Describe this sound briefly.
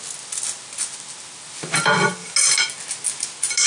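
Aluminium corner bracket and slotted aluminium extrusion being handled and fitted together.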